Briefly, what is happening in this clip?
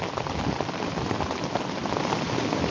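Steady rain pattering on a fabric fishing shelter, with a few brief low thuds scattered through.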